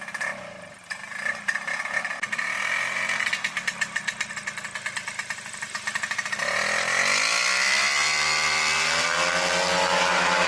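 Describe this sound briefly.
MZ250 two-stroke single-cylinder paramotor engine running with a fast, even firing beat.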